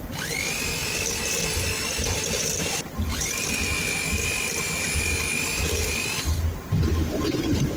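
Electric hand mixer running, its beaters whisking eggs and sugar in a stainless steel bowl: a faint, steady motor whine that stops briefly about three seconds in, starts again, and cuts off about two seconds before the end.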